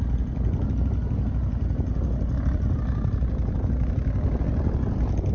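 ATV engine running, a steady low rumble.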